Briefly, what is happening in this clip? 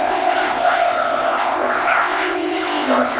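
Racing car engines driven hard, the pitch climbing and dropping again and again as the cars accelerate, shift gears and brake through the course.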